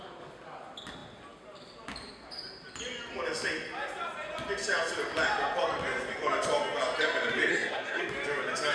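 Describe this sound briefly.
A basketball being dribbled and bounced on a hardwood gym floor during play, mixed with indistinct voices echoing in the large hall.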